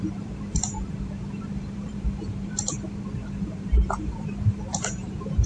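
Computer mouse clicks: about five sharp clicks spread a second or so apart, two of them quick double clicks, over a faint steady hum.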